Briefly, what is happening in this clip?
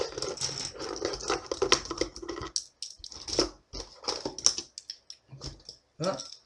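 Plastic ballpoint pens clattering and rattling against each other and the cardboard box as they are handled and pulled out in bunches, with some brief vocal sounds from the person handling them.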